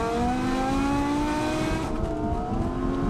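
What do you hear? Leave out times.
A twin-turbo Audi R8 V10 and a built Audi TT RS turbo five-cylinder accelerate flat out through the gears, heard from inside the cars. The engine note climbs in pitch in each gear and drops back at each upshift, many times over.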